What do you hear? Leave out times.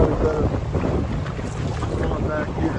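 Small outboard motor running steadily on an inflatable dinghy underway, with wind buffeting the microphone.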